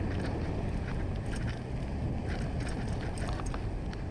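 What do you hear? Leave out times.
A bicycle riding on wet tarmac: wind rumbling steadily on the bike-mounted camera's microphone over tyre hiss, with scattered small clicks and rattles from the bike.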